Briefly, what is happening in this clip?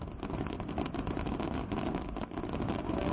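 A dense, unbroken barrage of aerial fireworks: rapid overlapping bangs and crackling with no pause.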